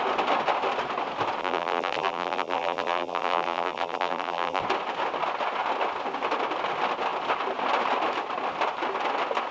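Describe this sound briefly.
Heavy rain drumming steadily on the metal roof of a Volkswagen Beetle, heard from inside the car as a dense, even hiss.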